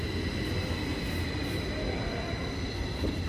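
Passenger train running, heard from inside the carriage: a steady low rumble with a thin steady high whine above it.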